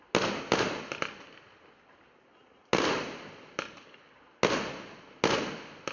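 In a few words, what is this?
firework cake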